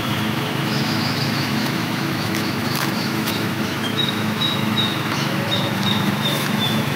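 Steady outdoor background noise with a low hum, a faint thin high whistle-like tone in the second half, and a few light clicks and knocks as the camera is carried and turned.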